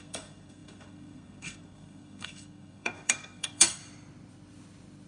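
A metal fork tapping and scraping in a nonstick frying pan as butter is pushed around, in scattered light clicks, with a quick run of sharper clinks about two and a half to three and a half seconds in.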